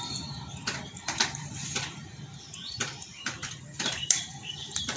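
Circlip pliers fitting a circlip onto a motorcycle gearbox shaft: scattered light metal clicks and taps, the loudest about four seconds in, the click of the circlip seating in its groove.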